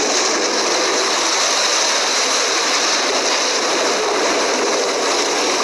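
Silent for about half a second, then a sudden, loud, steady rush of wind on the microphone and churning water, from a phone filming from a watercraft running at speed alongside a jet ski.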